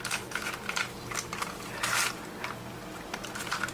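Square-2 twisty puzzle's plastic layers clicking and clacking as they are turned by hand: scattered faint clicks, with two sharper ones near the end.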